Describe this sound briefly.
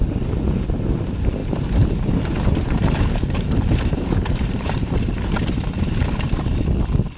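Wind buffeting the microphone and mountain-bike tyres rolling over a dirt trail make a steady low rumble.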